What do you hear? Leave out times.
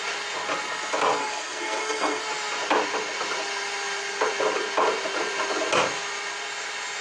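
Hand screwdriver fastening a device into an electrical box: scattered sharp clicks and knocks of the driver and device against the box, about six of them.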